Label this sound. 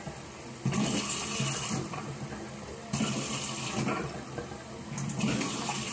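water tap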